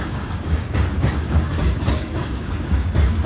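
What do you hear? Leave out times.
Coal-loaded open freight wagons rolling along the rails, a steady low rolling noise with scattered clacks of wheels over rail joints.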